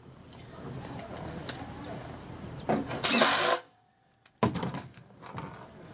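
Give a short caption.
Sheet-metal furnace parts being handled.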